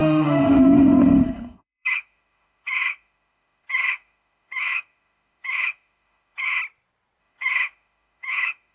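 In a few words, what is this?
buffalo, muntjac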